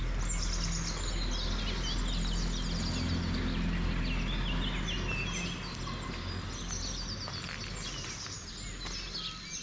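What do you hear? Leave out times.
Many small birds chirping and singing at once.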